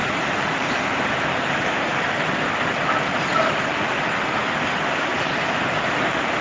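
Heavy tropical-storm rain falling steadily, an even hiss with no breaks.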